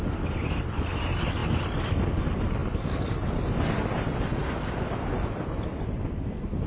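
Motorcycle on the move, its engine running beneath heavy wind rush on the bike-mounted microphone.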